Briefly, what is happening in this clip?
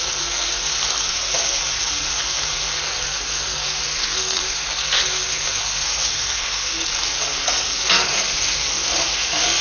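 Chopped onions, tomatoes and green chillies sizzling gently in a frying pan, a steady hiss with a few sharp clicks.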